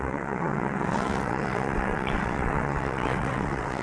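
Steady background noise with a low, wavering hum: room tone, with no distinct event.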